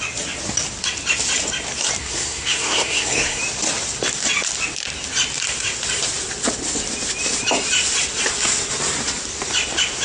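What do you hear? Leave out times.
Scattered knocks, bumps and rustling of a person climbing about on a car's rear seat and trim.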